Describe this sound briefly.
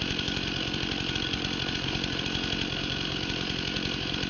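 A gas chainsaw cutting into a large tree trunk.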